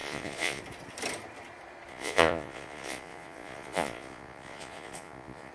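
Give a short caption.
Steel folding ROPS roll cage on a mini excavator being swung down by hand.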